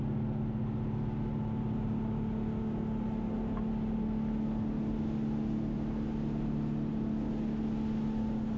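A fishing boat's engine running steadily at cruising speed, with the rush of water from the hull and wake underneath.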